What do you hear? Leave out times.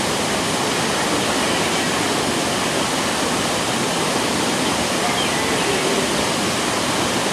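Steady outdoor background hiss, with a few faint short chirps.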